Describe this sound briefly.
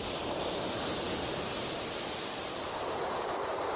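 Sea surf.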